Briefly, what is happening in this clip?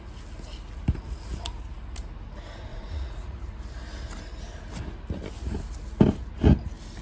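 Pink and white SlimyGloop slime being squished and pulled by hand, giving a few short, wet squelching pops.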